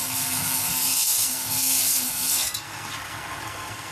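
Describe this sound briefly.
Belt grinder running, with the steel of an old meat cleaver pressed against the moving belt.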